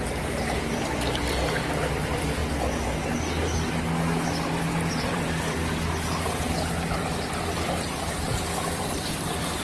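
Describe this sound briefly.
Swimming pool water running and trickling.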